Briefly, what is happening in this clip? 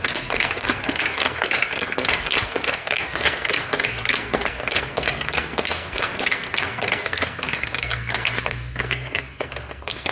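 A plastic bag crinkled rapidly and continuously, a dense crackle of many quick rustles, used as a call to bring cats running.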